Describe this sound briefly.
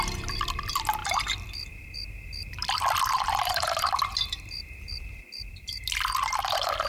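Liquor poured faintly from a bottle into glasses, three pours with short pauses between them as one glass after another is filled.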